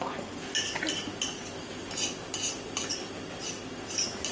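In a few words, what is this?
spoon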